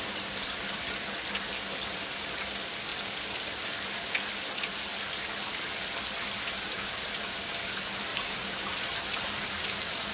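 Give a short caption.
Heavy downpour: a steady, even hiss of rain falling, with scattered close drops ticking. A faint steady low hum runs underneath.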